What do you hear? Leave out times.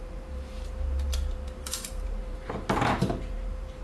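Amber polyimide tape pulled from its roll, cut with a snap-off utility knife and pressed down onto a phone circuit board by hand: light clicks and taps.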